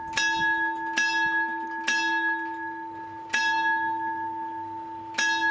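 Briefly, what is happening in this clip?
Level-crossing warning bell of an Italian FS 64 crossing ringing.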